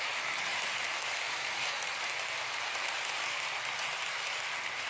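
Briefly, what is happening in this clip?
Model train, a BR 03.10 streamlined steam locomotive with coaches, running over the layout's track: a steady rolling rumble and hiss that swells as it passes close.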